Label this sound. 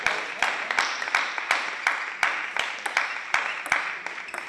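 clapping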